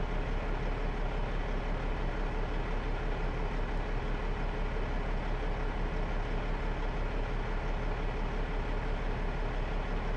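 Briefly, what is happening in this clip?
Heavy-duty Peterbilt rotator wrecker's diesel engine running steadily at constant speed, with a steady hum and a deep rumble.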